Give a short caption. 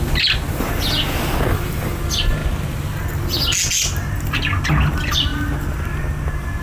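Budgerigars chirping and chattering, short high calls coming thick and fast.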